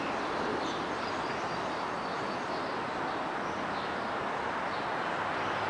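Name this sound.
subway train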